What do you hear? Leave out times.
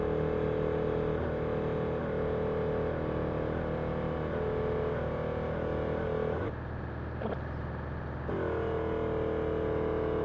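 Supacentre Thumper Max portable air compressor running steadily while pumping up a 4WD's tyres from off-road to road pressure.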